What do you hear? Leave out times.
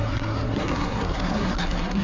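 Ford Fiesta ST150 rally car's 2.0-litre four-cylinder engine heard from inside the cabin, revving up and dropping back repeatedly through gear changes, with steady stretches between, over constant tyre and gravel noise.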